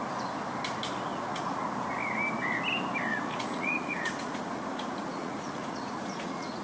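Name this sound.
songbird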